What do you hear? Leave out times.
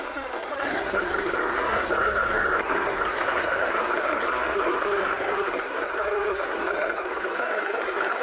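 JCB 3DX backhoe loader's diesel engine running hard while the front loader bucket pushes into earth and brush.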